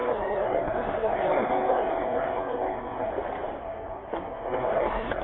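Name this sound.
water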